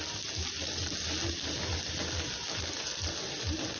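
Minced onion and garlic sizzling in hot oil in a stainless steel pan, stirred with a wooden utensil that scrapes and taps the pan now and then. The aromatics are being fried until fragrant.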